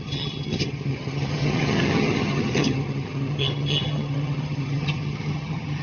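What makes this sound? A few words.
car repair work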